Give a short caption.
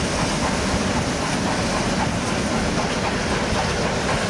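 Ex-South Australian Railways 4-8-4 steam locomotive No. 520 working a train uphill: a steady loud mix of exhaust, steam hiss and wheels on the rails.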